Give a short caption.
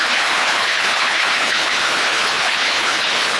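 A tank crowded with hybrid magur catfish fingerlings thrashing at the water's surface in a feeding frenzy, making a loud, steady splashing.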